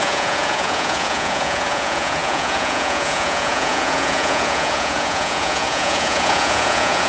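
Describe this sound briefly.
Heavy trucks and other road traffic passing.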